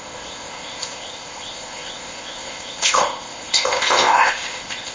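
A metal ladle scraping and clinking against the inside of a pressure cooker as a rice, dal and keema mixture is stirred. It starts about three seconds in after a quiet stretch, with several sharp knocks and scrapes.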